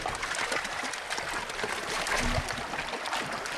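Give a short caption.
A mountain creek running steadily over rocks.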